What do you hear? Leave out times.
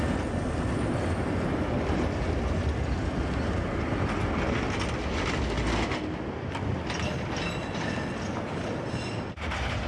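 Alstom TFS trams running on street track: a steady rumble of motors and wheels mixed with city traffic.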